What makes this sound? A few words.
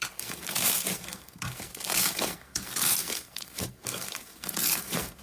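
slime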